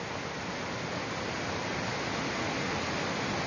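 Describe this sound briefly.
Rushing water of a small waterfall and rocky river rapids: a steady, even rush.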